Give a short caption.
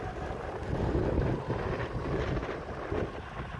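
Electric skateboard riding at speed.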